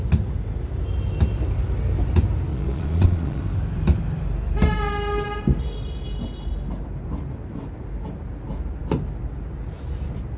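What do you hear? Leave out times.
Large tailor's shears cutting through checked suiting fabric on a cutting table.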